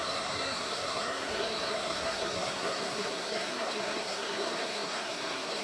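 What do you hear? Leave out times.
Chencan 3023 CNC plate-making machining center running, its saw spindle cutting board sheets with a steady high whine and hiss.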